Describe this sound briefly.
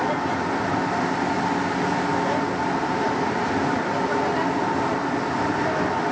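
Santiago Metro NS16 train running steadily through a tunnel, heard from the driver's cab: even rumble and rail noise with a constant high tone over it.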